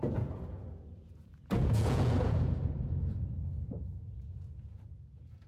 throwing stuff in dumpster sounds like gunshots
I tossed some stuff in an empty dumpster-- it echoed and sounded like gunshots